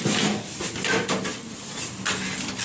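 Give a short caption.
The plastic frame and clips of an LED TV panel being pried loose with a screwdriver: a run of irregular clicks, snaps and knocks of plastic against the metal chassis.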